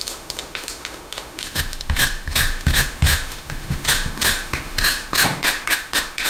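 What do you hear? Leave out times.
A run of sharp clicks and taps with light scraping, from a handheld plastic lemon zester and small ceramic dishes being handled on a wooden cutting board to clear out grated lemon zest.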